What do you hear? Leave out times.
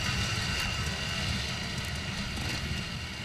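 2014 KTM 250 XC-W two-stroke dirt bike engine under hard riding, its revs repeatedly rising and falling back as the throttle is worked.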